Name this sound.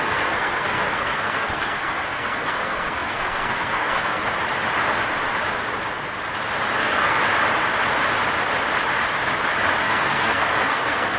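rain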